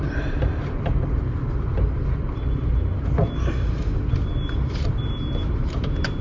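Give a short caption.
Scattered metallic clicks and knocks from a ratchet with an extension and spark plug socket as a tight, 11-year-old spark plug is worked loose, over a low steady rumble.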